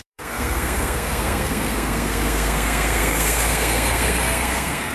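A road vehicle passing, its low rumble and rushing tyre noise swelling to a peak about three and a half seconds in, then fading.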